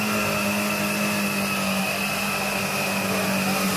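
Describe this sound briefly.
Lada Niva's engine revving hard under load as the 4x4 drives through deep mud.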